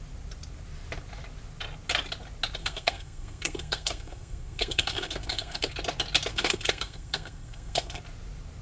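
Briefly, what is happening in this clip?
Typing on a computer keyboard.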